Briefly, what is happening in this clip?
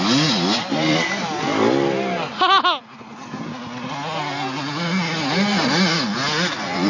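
Dirt bike engines revving up and down under throttle as they climb a steep dirt slope.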